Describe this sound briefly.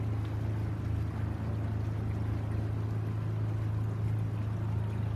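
Motor of a small aluminium boat running steadily under way, with water rushing along the hull.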